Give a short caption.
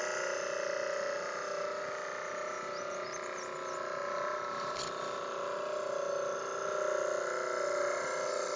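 Small battery-powered electric motor of a vintage Fleet Line wooden toy boat running steadily, a thin whine with several pitches at once.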